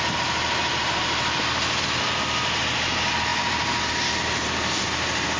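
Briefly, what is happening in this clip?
Fire truck's diesel engine running steadily at close range, driving the pump that feeds the hoses, with water spraying and splashing on the wet pavement.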